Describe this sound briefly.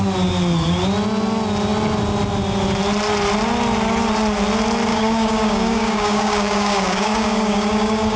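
Quanum Nova quadcopter's motors and propellers buzzing steadily, heard loud from its own onboard camera.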